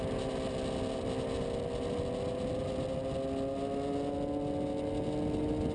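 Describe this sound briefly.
Motorcycle engine running at steady, fairly high revs while riding through curves, its pitch creeping slowly upward, with wind rushing over the microphone.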